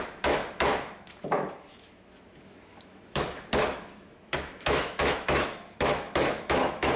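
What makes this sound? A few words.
mallet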